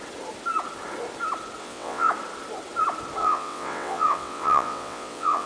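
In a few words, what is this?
hound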